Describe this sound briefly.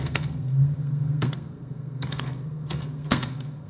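Computer keyboard keys clicking: about seven separate sharp keystrokes, irregularly spaced.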